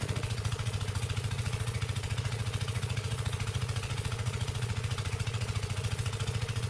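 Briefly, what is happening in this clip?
Engine of a water-well drilling rig running steadily, its firing a fast, even beat.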